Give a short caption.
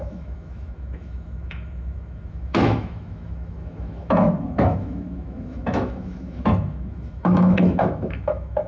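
Pool balls clacking on an English pub pool table: the cue tip striking the cue ball and balls colliding, in a string of sharp clicks at uneven spacing.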